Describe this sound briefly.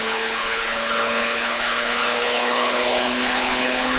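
Ski-Doo 700 snowmobile's two-stroke twin running wide open under dyno load during an acceleration pull, its pitch climbing steadily as the revs rise from about 5,700 to past 8,000 rpm.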